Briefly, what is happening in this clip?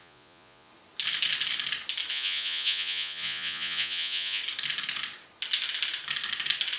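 Fast typing on two mechanical keyboards at once, one under each hand.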